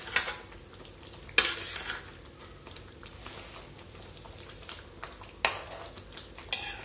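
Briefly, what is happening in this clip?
A spatula knocks and scrapes against a wok now and then, about a dozen sharp, irregular clicks. Under them is a faint steady sizzle of fried eggs cooking in fish sauce.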